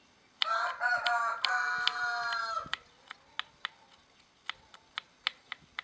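A rooster crows once, loud and about two seconds long, near the start. Under it and after it, the sharp taps of a knife mincing garlic on a wooden board, about three a second.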